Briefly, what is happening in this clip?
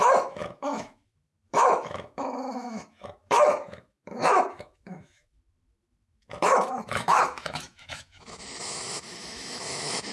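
A dog barking.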